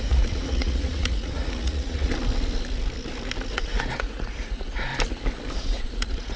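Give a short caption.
A mountain bike riding fast down a dirt forest singletrack, heard through an action camera's microphone: a heavy rumble of rushing air and tyre noise, with the bike rattling and knocking over roots and bumps.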